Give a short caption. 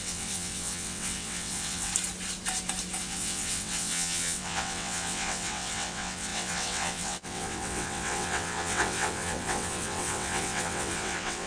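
A whisk beating egg yolks and granulated sugar in a glass bowl.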